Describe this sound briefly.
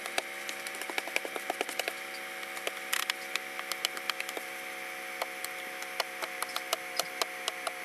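Truck engine idling steadily.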